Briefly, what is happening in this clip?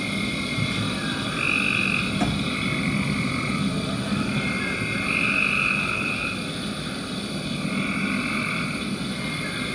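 Frog chorus.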